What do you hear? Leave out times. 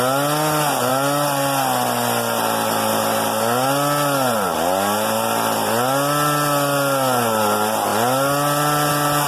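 Homelite XL two-stroke chainsaw running while cutting into a log. The engine pitch dips and recovers again and again as the chain bites into the wood.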